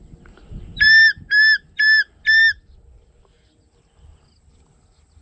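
Four short, even blasts on a falconer's whistle, each a steady shrill tone.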